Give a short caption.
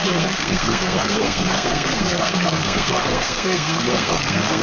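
Steady running water like a flowing stream: a continuous, even rush and trickle that never changes. Underneath it sits a low, steady tone.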